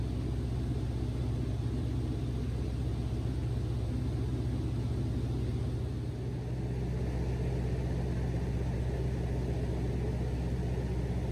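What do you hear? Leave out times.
Propeller airplane's engine running steadily in flight, heard from inside the cabin as a loud, even drone.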